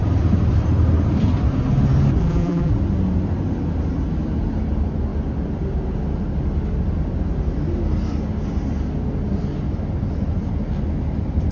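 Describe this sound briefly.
Bus engine and road rumble heard from inside the cabin.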